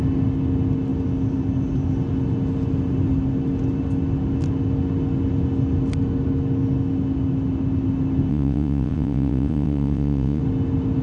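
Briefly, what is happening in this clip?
Cabin noise of a flydubai Boeing 737 airliner descending to land: a steady rumble of engines and airflow with a constant low drone.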